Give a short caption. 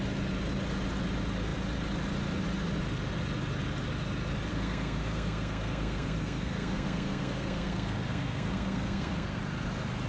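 Engine of a small car running at a fairly steady speed while driving over grass and dirt, its pitch stepping up and down a few times, over a steady rush of wind and road noise.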